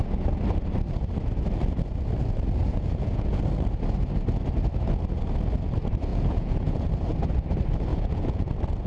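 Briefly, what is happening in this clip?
Steady wind noise on a motorcycle-mounted camera over the low rumble of the motorcycle's engine and road noise while riding.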